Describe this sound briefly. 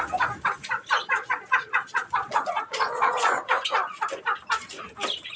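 A flock of budgerigars chattering and chirping rapidly and without a break, mixed with other aviary birds.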